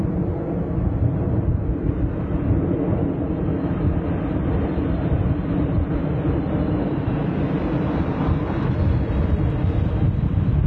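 Jet engines of a landing Boeing 747 freighter: a loud, steady noise with a deep rumble as the four-engined jet flares low over the runway.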